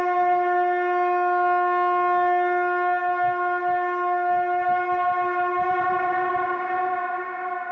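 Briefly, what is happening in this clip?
A conch shell (shankh) blown in one long, steady, unbroken note.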